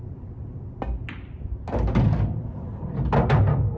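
A pool shot on a bar table: a sharp click of the cue tip on the cue ball about a second in, a second click just after as the cue ball strikes the object ball, then heavier thuds and more clacks of balls hitting the cushions and pocket.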